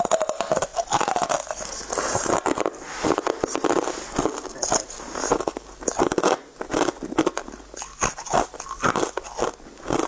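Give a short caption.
Teeth biting and crunching through hard frozen pieces of dark-coloured ice, a rapid run of sharp cracks and crunches that keeps going with the chewing.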